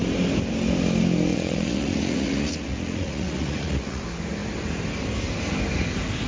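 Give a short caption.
Diesel locomotive hauling a container freight train.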